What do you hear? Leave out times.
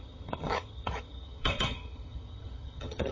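Wooden spoon scraping chopped lobster off a plastic cutting board into a stainless steel pot: a series of short scraping strokes.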